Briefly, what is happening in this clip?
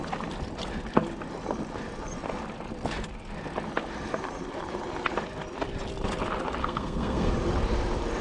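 Mountain bike ridden over a dirt trail: tyres rolling on dirt and rock, with the bike rattling in frequent sharp knocks over bumps.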